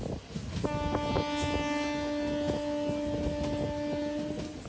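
Train horn sounding one long, steady blast of about four seconds, starting about a second in. Under it, the express train's wheels rumble and click over the rail joints.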